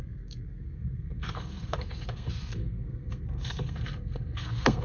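Pages of a K-pop album photobook being handled and turned by hand: soft paper rustles and slides over a low steady hum, with a sharp little tap near the end.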